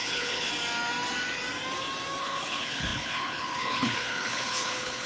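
A distant engine's steady drone, several faint tones wavering slightly in pitch, with a low thump about three seconds in.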